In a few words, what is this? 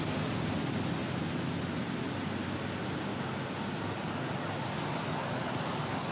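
traffic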